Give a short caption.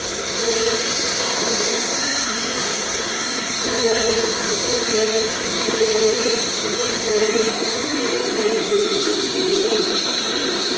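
Becker Scubadrive R200 3G tubular DC motor and gearbox running steadily on direct battery power, a hum with a higher whine over it. Its disconnected electromagnetic brake is dragging and loading the motor.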